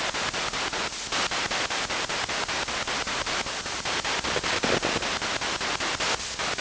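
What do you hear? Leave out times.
Homemade Wonder Box spirit box played through a small amplifier speaker, giving a steady hiss of radio static chopped into rapid regular pulses as it sweeps.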